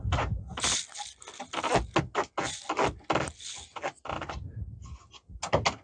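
Irregular knocks, clicks and rattles of a framed upper door on a Yamaha RMAX4 side-by-side being handled, shifted and pressed into its frame while its fit is adjusted.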